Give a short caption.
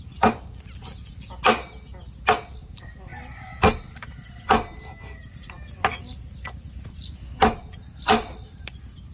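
Meat cleaver chopping raw duck on a wooden chopping board.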